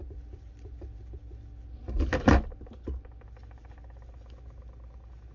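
Wired fabric ribbon rustling and crinkling under the fingers as bow loops are pushed and turned inside out, with small scratchy clicks. A brief louder rush of noise comes about halfway through.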